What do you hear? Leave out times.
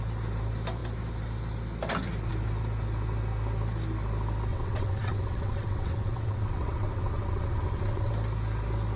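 JCB 3DX backhoe loader's diesel engine running steadily while its backhoe digs sand, with a few sharp knocks from the working bucket and arm.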